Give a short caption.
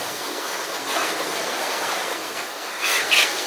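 Pet grooming force dryer blowing air through its hose over a dog's damp curly coat, a steady rushing hiss.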